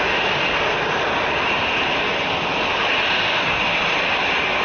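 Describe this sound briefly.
Jet airliner's turbofan engines running steadily as it taxis on the ground: a continuous high whine over a broad rushing noise.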